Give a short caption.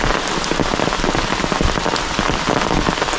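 Steady rain falling, with many sharp individual drop hits close to the microphone.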